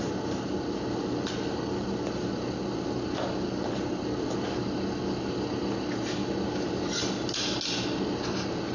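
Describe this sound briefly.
MIG welder laying short stitch welds on a steel exhaust pipe.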